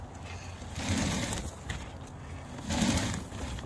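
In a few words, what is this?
inspection camera cable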